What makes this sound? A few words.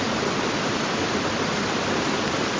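sizzling food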